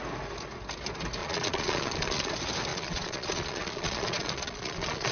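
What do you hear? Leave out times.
Heavy thunderstorm downpour hammering on a car's roof and windshield, heard from inside the cabin as a dense, steady rush of countless drop impacts.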